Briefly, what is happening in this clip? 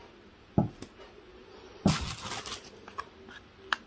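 Hands handling objects on a table: a low thump.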